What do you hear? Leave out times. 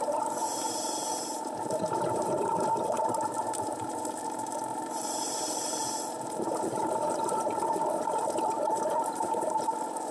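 Scuba diver breathing through a regulator underwater.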